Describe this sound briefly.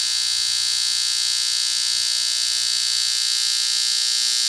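Heliognosis AR1 VLF receiver turning the electromagnetic noise of nearby houses and street lights into sound.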